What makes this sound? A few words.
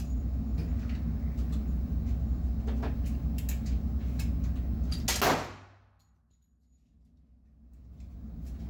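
pistol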